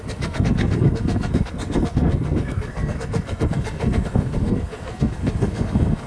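Narrow-gauge steam locomotive working toward the listener with its train, its exhaust chuffing in a quick, even beat over a steady low rumble.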